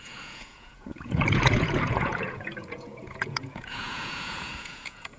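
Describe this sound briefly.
Scuba diver breathing through a regulator underwater: a hissing inhale.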